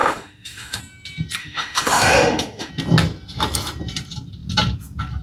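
Hands handling a diesel heater's new glow plug and its wires and rubber boot: scattered light clicks, taps and rustles, with a longer scraping rustle about halfway through.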